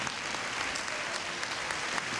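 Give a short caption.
Sustained applause from a large crowd, many hands clapping steadily.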